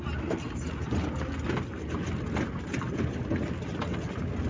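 Moving passenger vehicle heard from inside the cabin: a steady low engine and road rumble with frequent short rattles and knocks from the body over rough ground.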